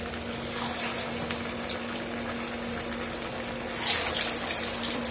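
Hot oil sizzling and bubbling in a kadai as rice-batter medu vadas deep-fry, with a louder burst of crackling and spitting about four seconds in as a fresh vada goes into the oil.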